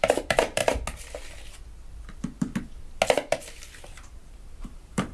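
Spoon scraping and knocking against a plastic mixing bowl while a yogurt mixture is scooped out: irregular short clicks and scrapes.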